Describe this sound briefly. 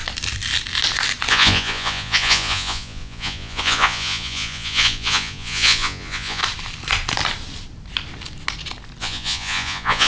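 Close-miked crinkling and tearing of packaging, in dense, irregular crackles throughout.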